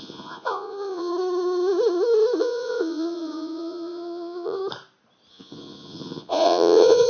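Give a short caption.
Half-asleep bulldog puppy giving two long, drawn-out whining moans.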